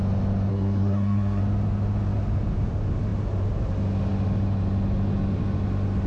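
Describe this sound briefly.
Yamaha inline-four motorcycle engine running under way.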